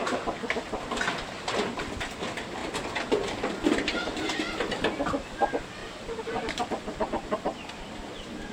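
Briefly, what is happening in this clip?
Chickens clucking.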